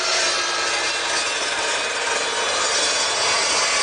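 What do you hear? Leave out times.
Evolution S355 14-inch cold-cut saw's motor spinning up with a rising whine.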